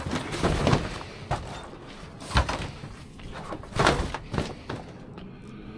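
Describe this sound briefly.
Scrap metal being loaded into the back of a van: a thin metal panel and a wire mesh rack knocking and clattering against the load, with a string of sharp knocks.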